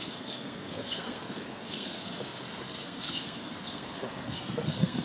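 Small birds chirping again and again over faint outdoor background noise, with a few flip-flop footsteps slapping on paving about four and a half seconds in.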